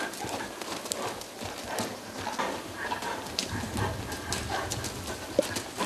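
A ridden horse's hoofbeats, muffled on the sand footing of an indoor arena, with faint irregular thuds as it moves on.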